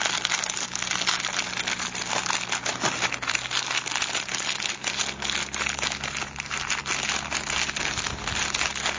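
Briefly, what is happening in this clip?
Plastic food bag crinkling continuously as a handful of lead airgun pellets is rolled and kneaded inside it, with the pellets shifting against each other: spreading the lubricant into a thin, even coating.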